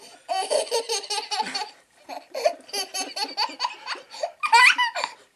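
A baby laughing hysterically in quick, repeated bursts of giggles, breaking into a high-pitched squeal about four and a half seconds in.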